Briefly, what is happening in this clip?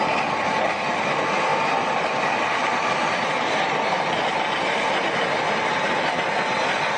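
Large John Deere tractor running under load as its front box plow pushes a heavy pile of snow across pavement, with a steady high tone over the engine and the sound of snow and plow.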